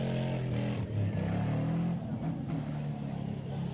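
Off-road 4x4 race vehicle's engine running hard through mud, its note shifting about a second in and easing off after about two seconds.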